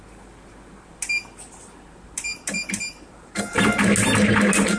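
Short keypad beeps from an automatic wire cutting and stripping machine, once about a second in and a few quick ones a little later. About three and a half seconds in the machine starts its cycle: a loud mechanical whirr with a steady hum and rapid clicks as it feeds, cuts and strips a wire.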